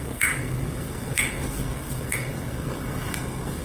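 Three sharp finger snaps about a second apart, each softer than the one before.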